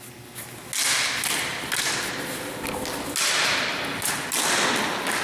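Steel broadswords clashing blade on blade in a fencing exchange: about six sharp, ringing clashes in uneven bursts, the first coming about half a second in, each echoing in a large hall.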